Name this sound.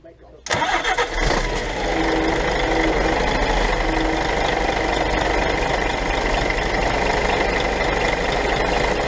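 truck engine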